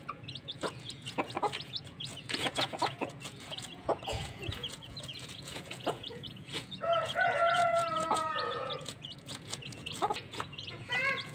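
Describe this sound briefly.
Chickens.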